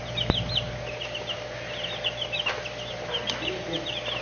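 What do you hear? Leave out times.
Several young chicks peeping continuously, a rapid run of short, high, falling chirps from many birds at once.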